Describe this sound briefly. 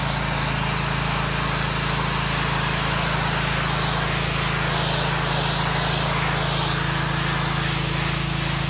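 Ryobi 2900 psi gas pressure washer running steadily, its engine humming while the wand's jet hisses against a concrete driveway.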